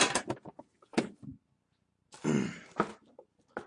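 A man's short wordless vocal sound about two and a half seconds in, with a couple of light clicks around it.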